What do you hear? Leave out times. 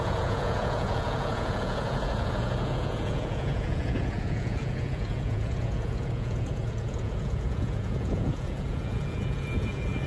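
Heavy six-wheeled military truck's engine running as it drives slowly past.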